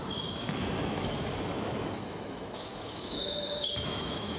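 Basketball game on a wooden gym floor: sneakers squeaking again and again over a steady din of footsteps and ball bounces, echoing in the hall.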